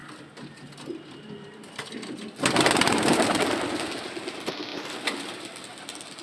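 Domestic pigeons cooing softly in the loft. About two and a half seconds in comes a sudden loud rush of flapping wings as the flock takes off through the opened loft gate, fading over the next few seconds.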